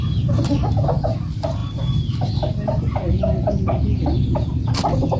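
Chickens clucking: a run of short, repeated calls, with a sharp click about four and a half seconds in.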